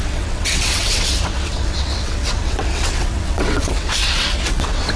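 Steady low electrical hum with hiss and a few faint clicks: the background noise of the recording, with no voice.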